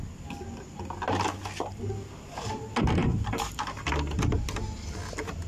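Plastic side cover panel of a Yamaha RXZ motorcycle knocking and clicking against the frame as it is handled and pushed into place, with the loudest clatter about three seconds in.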